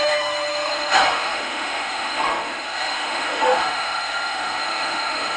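MTH RailKing Blue Comet O-scale toy steam locomotive running slowly on its track: a steady electric motor whine under its sound system's hiss. A few soft, widely spaced chuffs come in the first half, and the sound then evens out as the engine slows.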